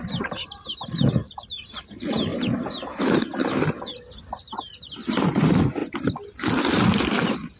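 Chicks cheeping: a stream of many short, high chirps, each falling in pitch. About halfway through comes loud rustling of a jute sack and leaves being handled.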